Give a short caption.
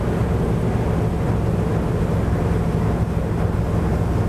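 Twin MerCruiser 496 big-block V8 engines of a Fountain Lightning 35 offshore powerboat running steadily at speed on plane, with the exhaust routed out through the props, under a constant rush of wind and water.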